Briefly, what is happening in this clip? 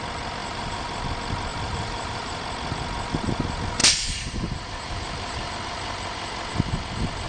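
International 4700's T444E V8 diesel running steadily while the boom's hydraulics move the bucket, with a few steady whining tones over the engine.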